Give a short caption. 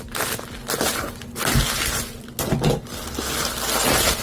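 Plastic bubble wrap crinkling and rustling in irregular crackles as it is pulled off a folded umbrella.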